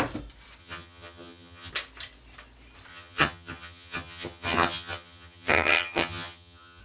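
Household items clinking and knocking as they are handled and moved off a small metal-framed cart and its baskets: scattered irregular clatters, with a sharp knock about halfway through and busier clusters of clatter shortly after.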